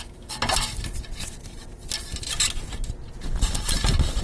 reel to reel tape machine tape and spool handling threading1
handling, machine, reel, spool, tape, thread, threading, up